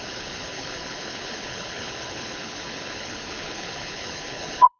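Steady hiss of TV static that cuts off suddenly about four and a half seconds in, followed by one short beep.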